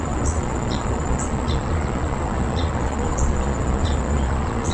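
Summer outdoor ambience: a steady high-pitched insect drone with short, high chirps that drop slightly in pitch, repeating about once a second, over a low background rumble.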